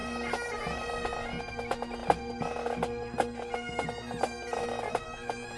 Berlin, Tempelhofer Feld - bagpipe players practising
a group of bagpipe players practising
(Sony PCM D50)
Deutschland, May 2020